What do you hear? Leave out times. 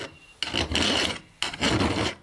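Hand filing on the rusty steel of an old folding knife.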